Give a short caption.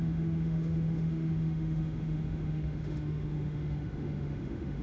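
Boeing 737 jet engines running at low taxi thrust, heard inside the airliner's cabin as a steady drone with a low, even hum.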